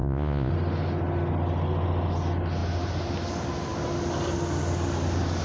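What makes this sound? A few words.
machinery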